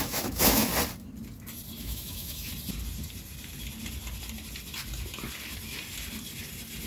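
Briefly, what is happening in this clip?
Flour being shaken through a round metal sieve and scooped from a plastic bag.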